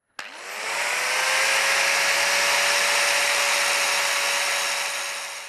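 Angle grinder spinning up about half a second in, its whine rising to a steady pitch, then grinding a metal nut to round it off to fit a tube. It stops suddenly near the end.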